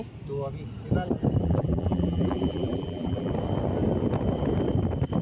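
Steady rumble of a moving vehicle's engine and tyres heard from inside the cabin, mixed with wind rushing over the microphone. It swells and stays loud from about a second in, after a few spoken words.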